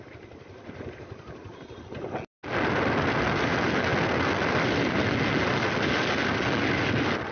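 Motorcycle engine running while the bike is ridden, mixed with wind noise on the microphone. It is quieter at first, then after a short break about two and a half seconds in it becomes a loud, steady rush.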